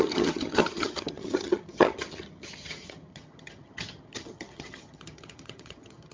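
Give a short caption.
Close-up handling sounds of skincare packaging and tools: foil sheet-mask sachets rustling and crinkling as they are flipped through, and small plastic items clicking and clattering in a tray.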